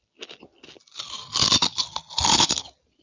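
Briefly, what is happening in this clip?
Close-miked ASMR eating of crispy fried chips: loud, irregular bites and crunching chews.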